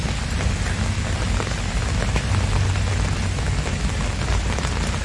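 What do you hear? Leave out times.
Steady rain falling on garden foliage, an even hiss with scattered drips, over a low rumble.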